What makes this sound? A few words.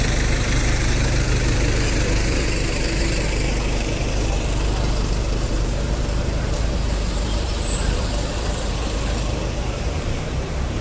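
vehicle engine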